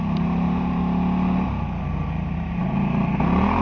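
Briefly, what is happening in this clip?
Polaris quad (ATV) engine running while riding, heard close up from the machine itself.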